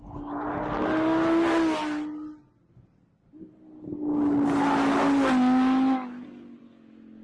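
2016 Audi R8's V10 engine at high revs as the car goes by at speed, twice. Each pass swells to full loudness with a steady high engine note and then cuts off sharply; the second pass steps down in pitch just before it ends.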